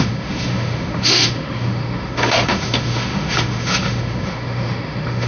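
A few brief, soft handling sounds: a foil booster pack set down on a table with a light crinkle and tap, then a couple of faint rustles, over a faint steady low hum.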